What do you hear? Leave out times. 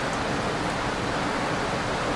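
Rain falling steadily: an even hiss that holds the same level throughout, with faint scattered ticks of individual drops.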